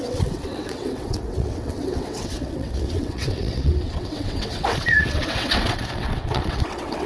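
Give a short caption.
Domestic homing pigeons cooing at the loft.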